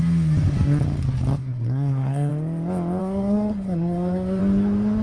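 Rally car engine accelerating hard past and away. The note climbs, drops sharply nearly four seconds in as it shifts up a gear, then climbs again.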